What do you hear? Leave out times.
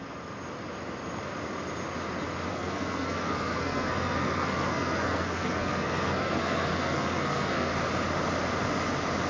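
Diesel semi-truck engines running steadily.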